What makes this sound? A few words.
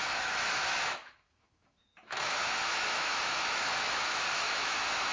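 impact wrench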